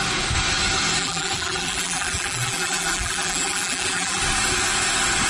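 Steady hissing suction of a dental saliva ejector mixed with the water spray of an ultrasonic scaler during tartar removal from the lower front teeth, with a few brief high scratchy ticks near the end.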